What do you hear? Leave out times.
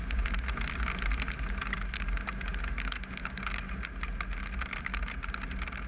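Triumph Tiger 955i's three-cylinder engine running at road speed, with heavy wind rushing over the microphone and a steady crackle of gravel under the tyres.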